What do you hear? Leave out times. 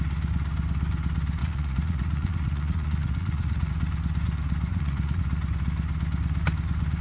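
Soviet sidecar motorcycle's flat-twin engine idling steadily while stuck in snow, with a few sharp clicks on top.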